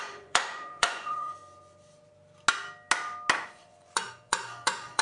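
Ball-peen hammer striking a metal strip laid on the anvil of a heavy bench vise, bending it to a right angle: about ten ringing metal-on-metal blows, three quick ones, a pause of about a second and a half, then a faster run of seven.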